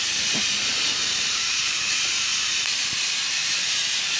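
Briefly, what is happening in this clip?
K'nex roller coaster model running: its motorized chain lift keeps up a steady whirring hiss, with a few faint clicks.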